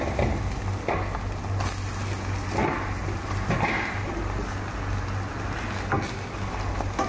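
Raw chicken pieces sizzling in hot oil as they go into a stainless steel pot of sautéed onion, ginger and garlic. Irregular knocks and scrapes run through it, and near the end a wooden spatula stirs the pieces.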